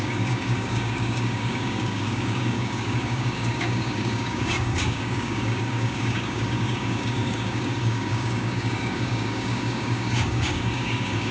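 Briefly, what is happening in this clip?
CNC lathe deep-drilling titanium bar with a long twist drill under flood coolant.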